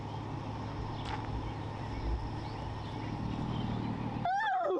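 A steady low engine-like hum, then about four and a half seconds in a loud horse whinny with a wavering, rising-then-falling pitch cuts in.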